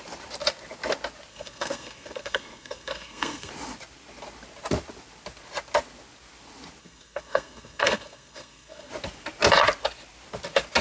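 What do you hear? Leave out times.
Scattered faint clicks and rustles of plastic electrical connectors and wiring being handled and plugged into the back of a car's dashboard screen.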